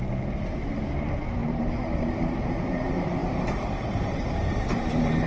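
Class 210 streetcar accelerating away from a stop, its nose-suspended traction motors giving a geared hum that rises in pitch as it picks up speed. A couple of sharp clicks come about three and a half and four and a half seconds in.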